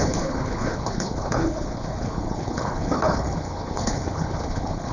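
About half a dozen faint, scattered clicks of a computer being operated by hand, mouse or keys, the clearest a little under three and a half seconds in, over a low steady hum.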